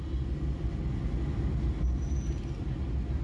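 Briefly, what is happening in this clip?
Steady low rumble of a car driving in city traffic, heard from inside the cabin.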